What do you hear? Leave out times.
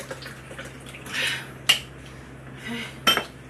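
Eating utensils clinking and tapping against bowls and plates at a meal.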